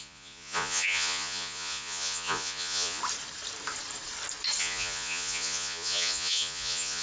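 Melted butter poured into milk in a plastic bowl, then a silicone spatula stirring the liquid: faint sloshing and swishing with a few light taps against the bowl.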